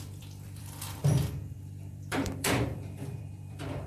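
Kitchenware being handled at a counter: a few sharp knocks and clatters, the loudest about a second in and a cluster near the three-second mark, over a steady low hum.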